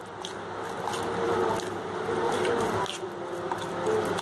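Spatula scraping and clicking against a glass bowl while stirring a thick paste of curd, gram flour and spices, with an uneven series of sharp clicks.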